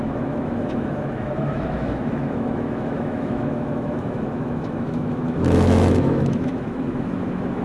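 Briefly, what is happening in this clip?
Nissan 370Z's V6 engine heard from inside the cabin under hard driving on a track, its pitch rising and falling with the revs over steady road noise.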